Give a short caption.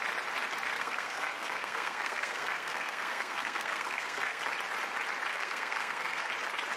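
An audience applauding steadily, a dense, even clapping.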